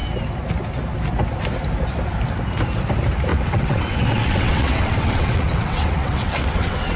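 Gloved hands pressing and patting raw gar fish patties in flour on a sheet pan, with faint soft taps over a steady low rumble.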